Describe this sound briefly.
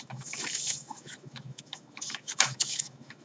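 Thick hand-dyed paper pages of a handmade journal being turned and handled: repeated short, irregular rustles and flaps.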